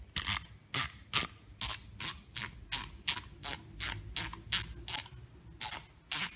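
1Zpresso X-Pro hand coffee grinder's adjustment dial clicking through its detents as it is turned to close the burrs fully: a regular run of sharp clicks, about three a second, with a brief pause around five and a half seconds in.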